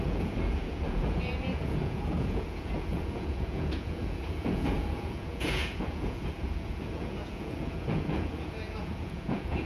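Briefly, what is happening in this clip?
Cabin noise inside a moving JR Central 211 series electric train: a steady low rumble of wheels and running gear.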